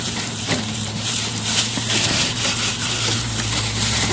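Paper towel being rubbed across a truck's plastic headlight lens: a run of soft, hissy wiping strokes.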